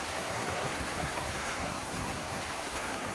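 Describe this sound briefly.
Water rushing steadily through a breach in a beaver dam as sticks and mud are pulled out of it, with a couple of brief splashes.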